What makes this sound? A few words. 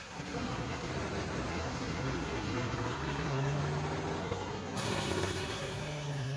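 dragster engine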